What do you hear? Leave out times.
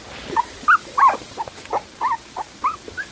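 Fifteen-day-old Kooikerhondje puppies squeaking and whimpering.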